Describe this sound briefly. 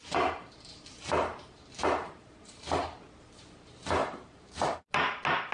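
Chef's knife chopping spring onions on a wooden cutting board.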